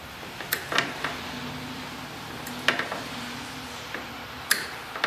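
Cutters working at the knot of a snowmobile's recoil starter rope inside its plastic pull handle: about half a dozen sharp clicks and snaps, unevenly spaced, as the tool bites and the handle shifts.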